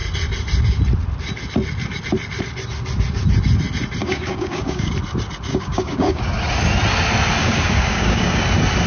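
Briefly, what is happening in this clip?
Repeated hand scraping and rubbing strokes, as in sanding or brushing rust off metal.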